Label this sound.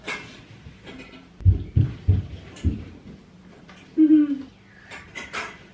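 Christmas tree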